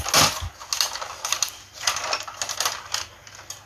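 Clicks and knocks of a large plastic Majorette Peugeot Hoggar toy car being handled, its body and rubber-tyred wheels moved by hand. One sharp knock comes just after the start, then scattered lighter clicks that fade.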